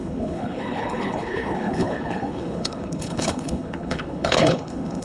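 A rooster crowing once, a drawn-out gliding call, about a second in. It is followed by light clicks and a sharp clatter near the end.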